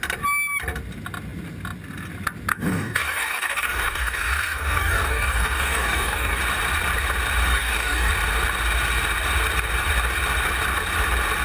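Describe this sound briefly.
Onboard sound of a wingless sprint car running at pace speed on a dirt track: engine rumble and wind rush on the in-car camera, steady and loud.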